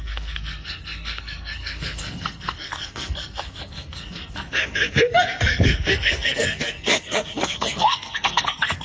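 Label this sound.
laughter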